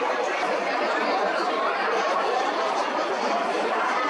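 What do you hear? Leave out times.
Baseball stadium crowd chatter: many spectators talking at once in a steady murmur, with no single voice standing out.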